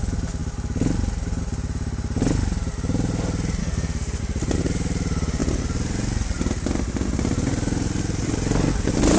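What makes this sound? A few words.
motorcycle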